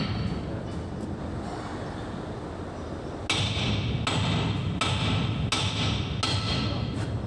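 Hammer blows on steel at a dump truck's leaf-spring suspension. The ring of one blow fades at the start, then after about three seconds come five sharp ringing strikes, evenly spaced about 0.7 s apart.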